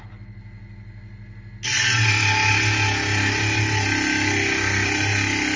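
Mini bench lathe's electric motor running at speed, a steady dense whir over a low hum, switching on abruptly about one and a half seconds in; before that only a faint low hum.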